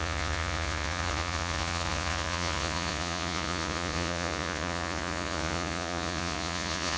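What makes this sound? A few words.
tractor engine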